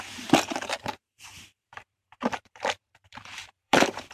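Clear plastic tackle box being picked up and handled on carpet: irregular plastic scrapes and clicks, with a louder burst of sharp clicks about four seconds in as his hand works the box's snap latches.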